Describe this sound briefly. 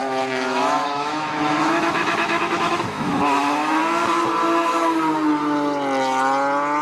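BMW E30 race car's engine revving hard through a hairpin, its pitch sweeping up and down again and again with throttle and gear changes, with tyres squealing as the car slides.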